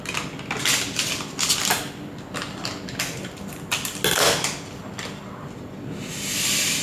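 Light clicks and clatter of kitchen utensils and containers being handled while making mango pudding, with one louder knock about four and a half seconds in and a brief soft rush near the end.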